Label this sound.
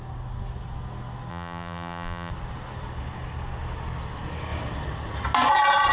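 scrap metal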